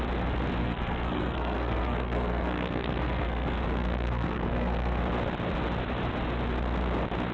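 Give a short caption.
Electric motor and propeller of an FPV model aircraft running at steady cruise throttle, picked up by the onboard microphone along with the rush of wind.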